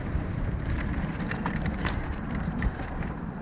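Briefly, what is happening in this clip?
Mountain bike riding along a dry dirt singletrack: a steady rumble of tyres on packed dirt, with many small clicks and rattles from the bike and trail.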